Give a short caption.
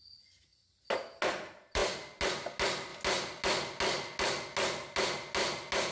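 Hammer blows on the steel frame of an old motorcycle: a couple of single knocks.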